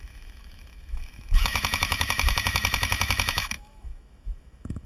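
Airsoft electric rifle firing one full-auto burst of about two seconds, starting about one and a half seconds in. The gearbox cycles at about fourteen shots a second.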